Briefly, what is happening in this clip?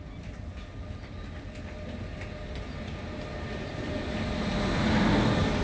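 WAP-5 electric locomotive hauling a passenger express into a station.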